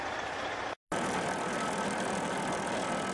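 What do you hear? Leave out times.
Detroit Series 60 12.7-litre six-cylinder turbo diesel of a Freightliner FLD truck running steadily.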